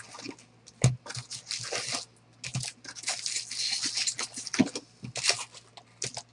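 Foil trading-card packs crinkling and rustling as they are pulled by hand from a cardboard box and stacked, with a few sharp knocks of packs against box and table, the loudest about half a second in.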